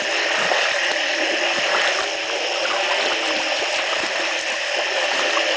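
A dense chorus of many frogs calling after the first heavy rain broke a drought: a steady din, with lower calls sliding in pitch that repeat throughout.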